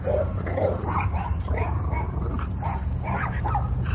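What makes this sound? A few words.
dog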